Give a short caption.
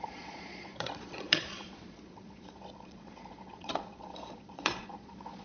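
Kitchenware being handled: a few scattered clinks and knocks.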